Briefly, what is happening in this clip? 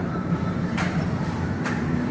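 Supermarket background: a steady low hum with several sharp clicks and knocks as items and the cart are handled.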